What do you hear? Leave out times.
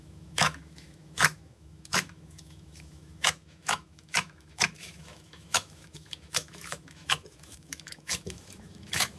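Hands squishing and kneading clear slime, making a run of sharp wet clicks and pops.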